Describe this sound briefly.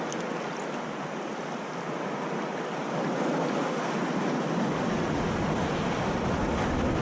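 Ocean surf breaking on rocks and washing up the sand in slow surges.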